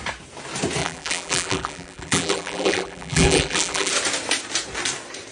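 A small bag of cat treats being shaken and crinkled to lure kittens: irregular rattling clicks and rustles, with one louder knock a little past halfway.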